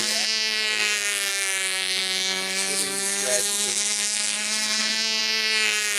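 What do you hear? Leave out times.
Small two-stroke glow engine of a control-line Brodak Ringmaster model plane running at full throttle in flight.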